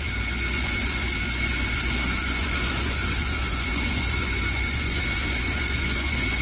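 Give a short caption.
Automatic wood-handle turning lathe running as it turns and sands a wooden handle: a steady machine whine with several held high tones over an even noise and a low hum.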